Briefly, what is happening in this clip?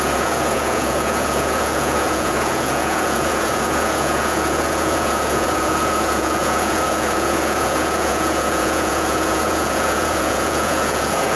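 Peterbilt 351 truck's diesel engine idling cold with a lope, an uneven pulsing exhaust beat, and a thin steady whine above it.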